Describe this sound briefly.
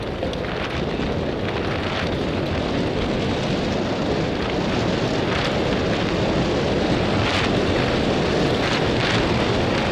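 Wind buffeting the microphone over the rumble of a Merida AM400 mountain bike's tyres running fast over dirt and gravel, with frequent clicks and rattles from the bike and stones.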